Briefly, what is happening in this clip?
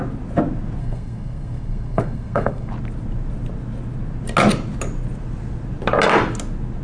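Scattered sharp metallic clicks and clinks as a large screwdriver works a steel screw loose from the metal frame of a 1920s Monroe Model K mechanical calculator.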